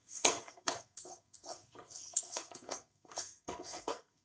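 Wooden spatula scraping and stirring a thick milk-powder mawa around a metal kadhai, with rough scrapes at roughly two a second that stop near the end.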